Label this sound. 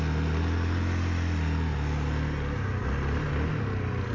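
ATV engine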